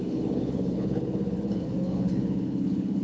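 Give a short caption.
An engine idling steadily, a low even hum that runs on without change.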